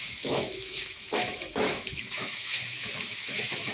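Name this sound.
frying food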